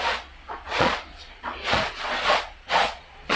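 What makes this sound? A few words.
broom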